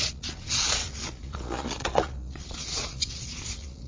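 Cardboard and paper packaging rustling and scraping in the hands as a boxed in-ear monitor case is pulled out by its ribbon tab, in a series of irregular short rustles.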